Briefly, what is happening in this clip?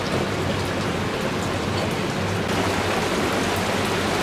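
Heavy rain falling steadily.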